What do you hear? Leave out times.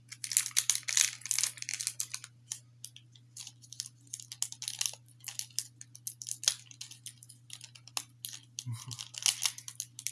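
A trading-card booster pack being torn open and its wrapper crinkled as the cards are worked out, in irregular crackly rustling bursts.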